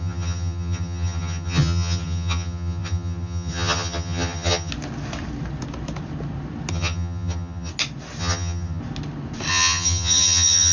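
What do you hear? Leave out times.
Rustling of a plastic bag and newspaper.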